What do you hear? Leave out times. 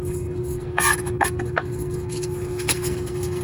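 Kitchen food-preparation handling sounds.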